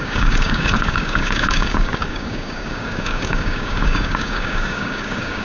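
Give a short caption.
Mountain bike riding fast down a dirt singletrack.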